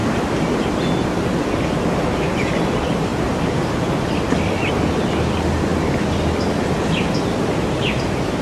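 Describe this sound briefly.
Steady outdoor ambience: an even rush of background noise with faint, short bird chirps scattered throughout.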